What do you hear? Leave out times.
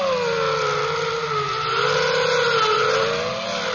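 AOS 5 FPV quadcopter's brushless motors and propellers whining, the pitch rising and falling with the throttle.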